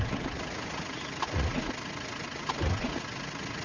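Recorded truck engine sound running in a loop, with a low thud about every 1.3 seconds.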